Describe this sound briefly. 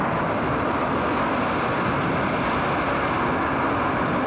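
Airliner jet engines at takeoff power, a loud, steady rush as an Airbus A321 rolls down the runway and climbs out.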